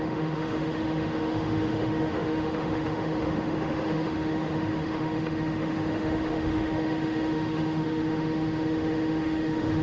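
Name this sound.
machine hum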